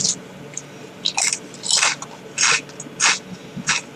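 A person chewing a crunchy snack, about five short crunches in the mouth.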